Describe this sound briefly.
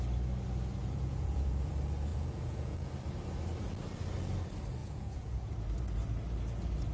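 Bus engine running with road noise, heard from inside the passenger cabin as a steady low drone.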